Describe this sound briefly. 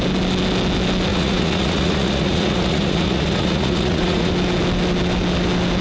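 Kawasaki Ninja 1000's inline-four engine running steadily at highway cruising speed, a constant engine tone under loud wind noise on the bike-mounted microphone.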